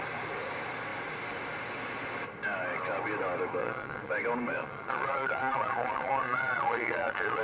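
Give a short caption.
A Galaxy CB base radio receiving a weak distant station: a steady rush of static.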